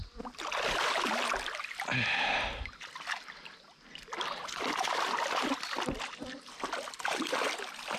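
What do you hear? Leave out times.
A large hooked trout thrashing and splashing at the water's surface in repeated bursts while being played on a spinning rod.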